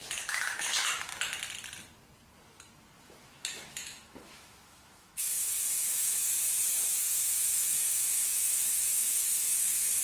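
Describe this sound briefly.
Aerosol spray can of flat grey primer hissing in five bursts.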